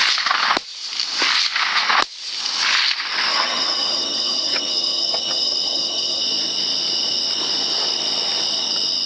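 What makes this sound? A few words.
rifle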